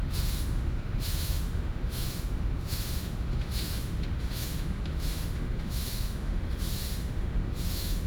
空軍八村, Hsinchu City - Clean the leaves
Clean the leaves, gecko sound, Formerly from the Chinese army moved to Taiwans residence, Binaural recordings, Sony PCM D100+ Soundman OKM II
Hsinchu City, North District, 北大路136巷19號, 15 September 2017